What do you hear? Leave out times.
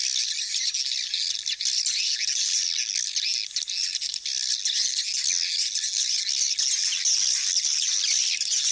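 A dense, unbroken chorus of high-pitched swiftlet twittering: many overlapping chirps running steadily, with nothing in the low range.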